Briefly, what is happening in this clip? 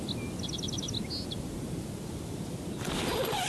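Steady open-air beach ambience with faint bird chirps and a quick trill.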